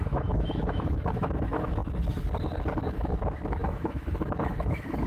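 Wind buffeting the microphone over the rumble of a moving vehicle travelling along the road, loud and unbroken.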